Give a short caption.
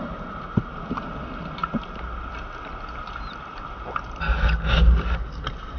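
Scuba diver's breathing heard underwater.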